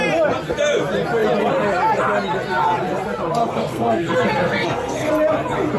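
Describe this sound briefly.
Football spectators chattering and calling out, several voices overlapping.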